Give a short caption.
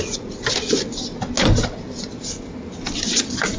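Irregular clicks and knocks of people moving about and settling inside a small wooden shed.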